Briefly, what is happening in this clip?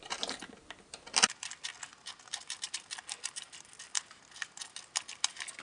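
Swiss Army knife blade cutting and scraping into a wooden block: a dense run of quick, crisp cuts and scrapes as the hollow of a spoon bowl is gouged out.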